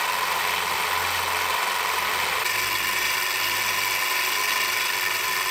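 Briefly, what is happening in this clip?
Small four-cylinder V-type model Stirling engine running steadily at about 1,400 rpm, its pistons and flywheel giving an even, fast mechanical running sound.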